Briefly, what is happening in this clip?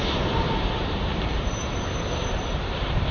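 Boeing 787 jet airliner passing low on final approach to touchdown: a steady engine rumble and rushing noise, slowly fading.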